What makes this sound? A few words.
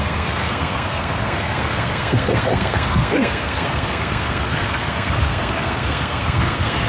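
goose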